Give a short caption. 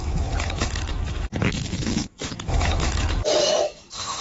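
Food-preparation sounds in a string of short edited clips: scraping and rubbing of utensils and food, broken by abrupt cuts.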